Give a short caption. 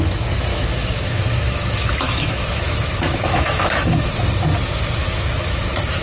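Ground onion and ginger-garlic-fennel paste frying in hot oil in a metal pot, bubbling with scattered pops and crackles over a steady low hum.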